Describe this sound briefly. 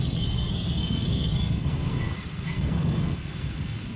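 Dense motorcycle and truck traffic heard from a motorcycle in slow traffic: a steady low rumble of engines.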